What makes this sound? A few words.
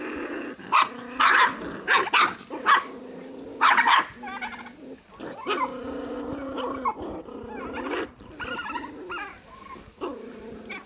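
puppy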